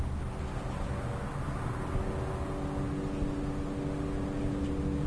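Steady low engine-like rumble, with a steady hum joining about two seconds in.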